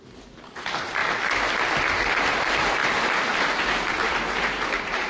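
Audience applauding, starting about a second in as a dense patter of many hand claps and easing off a little near the end.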